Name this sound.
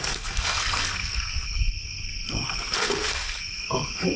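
fish splash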